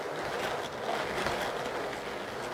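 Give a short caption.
Walther 'Rudy' drum carder turning as camel hair is fed onto its needle-clothed drums.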